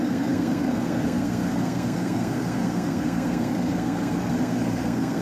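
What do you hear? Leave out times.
JCB backhoe loader's diesel engine running steadily as the backhoe arm works the drain.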